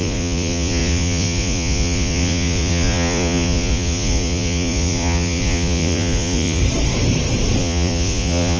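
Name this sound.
hiss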